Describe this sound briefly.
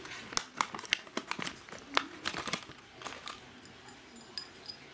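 Cardboard yoyo box and its packaging being handled and opened by hand: irregular crinkling, scraping and sharp clicks of paperboard.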